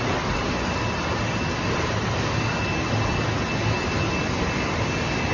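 Steady machinery noise of a water-bottling line running, its conveyors carrying filled plastic bottles, with a faint high whine and a low hum under an even rushing noise.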